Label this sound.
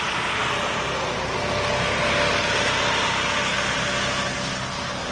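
hovercraft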